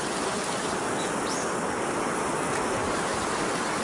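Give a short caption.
Strong wind buffeting the microphone: a steady rushing noise.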